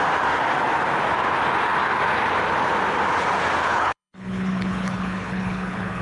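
A steady wash of outdoor background noise that cuts out suddenly about four seconds in. After the break comes a quieter, steady low hum.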